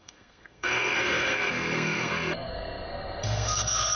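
Bench power tools working metal rod in a run of short clips that cut abruptly from one to the next. Near the end a disc sander grinds the end of a metal rod, with a low motor hum under the grinding.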